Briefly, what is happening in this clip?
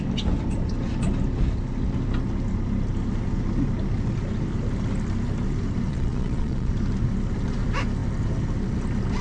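Outboard motor running steadily at trolling speed, a low rumble with water noise.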